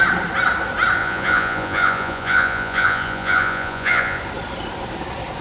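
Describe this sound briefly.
A crow cawing.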